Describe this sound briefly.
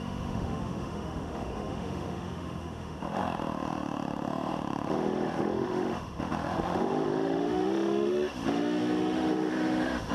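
2024 Yamaha YZ250F's 250cc four-stroke single-cylinder engine on a ridden dirt bike, revving up and falling back over and over as the throttle is opened and closed, with several brief dips in engine note as the throttle is chopped.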